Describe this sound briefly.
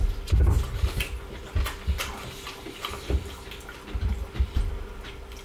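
Close-miked chewing and wet mouth sounds of two people eating fried pork ribs, rice and vegetable salad with their hands.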